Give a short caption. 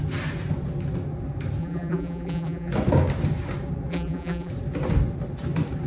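Puppies moving about, with scattered irregular scratches, clicks and knocks.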